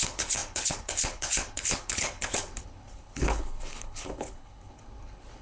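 Tarot deck shuffled overhand, a quick run of soft card slaps about six a second that stops a little past two seconds in. A single soft thump follows about a second later.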